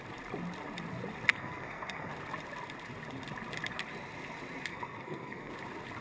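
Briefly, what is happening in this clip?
Underwater sound on a diver's camera during a scuba dive.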